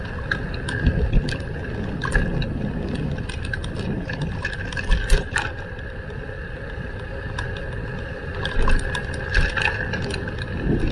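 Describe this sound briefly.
Riding a bicycle: a steady rumble of wind and tyres on the road, with scattered short rattles and knocks as the bike goes over bumps.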